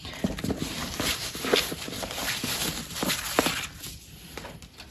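Soft rustling and small taps as a satin ribbon is pulled off a rigid gift box and the box is handled, dying down after about four seconds.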